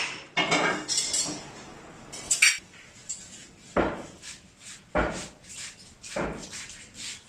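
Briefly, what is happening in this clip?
Knocks and clinks of kitchenware being handled.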